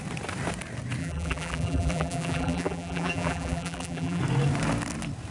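Hands crushing and crumbling a dry sand-and-cement lump, a dense crackle of grit breaking as powder and grains pour between the fingers, over a low rumble from the mass grinding in the hands.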